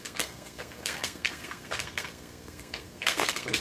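Crinkling and crackling of a plastic-foil blind-bag toy packet as it is worked open by hand, in irregular sharp crackles with a louder burst about three seconds in.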